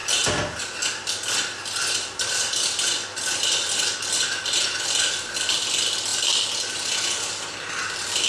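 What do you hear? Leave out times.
Electric hand mixer beating butter, sugar and vanilla sugar in a bowl, its beaters whirring and rattling steadily as the mixture is creamed.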